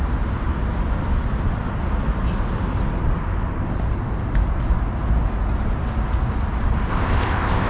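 Steady low rumble of wind and distant city noise high above a town, with a small bird's high chirps repeating every half second or so.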